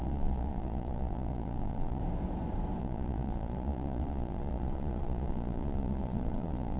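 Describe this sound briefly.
A car driving: a steady low rumble of engine and road noise that keeps an even level throughout.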